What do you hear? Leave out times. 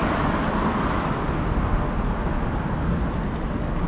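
City street traffic: a car passing on the road.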